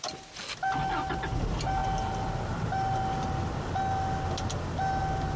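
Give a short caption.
A few clicks.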